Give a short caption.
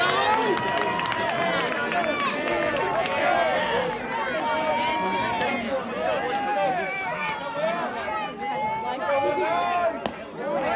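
Many voices of spectators and players talking and calling out at once, overlapping in a steady babble.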